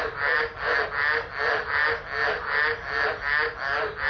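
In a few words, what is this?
frog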